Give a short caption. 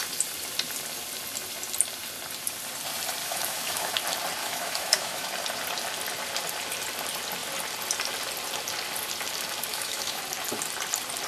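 Breaded pork cutlet (tonkatsu) deep-frying in hot oil in a pot, a dense crackling sizzle.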